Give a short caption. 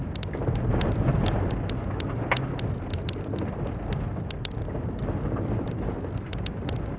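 2006 Holden Barina's four-cylinder engine revving up and down under hard driving, heard from inside the cabin, with tyre noise and frequent sharp ticks of loose stones striking the car's underside.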